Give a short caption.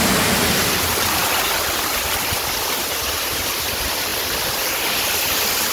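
Waterfall pouring down a rock face.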